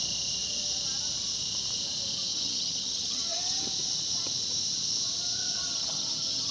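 Steady high-pitched insect chorus, an even unbroken buzz, with a few faint short calls over it.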